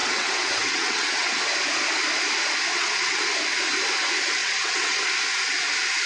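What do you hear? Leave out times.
Steady rushing water spray and hiss from a continuous tunnel sterilizer and cooling section spraying glass jars of peaches on a mesh belt.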